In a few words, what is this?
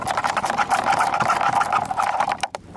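ratchet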